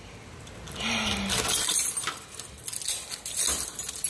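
Keys jangling, with a series of sharp metallic clicks and clinks over the last few seconds.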